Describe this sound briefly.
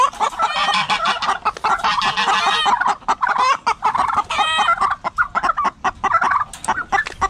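Chickens clucking continuously, with a turkey gobbling among them.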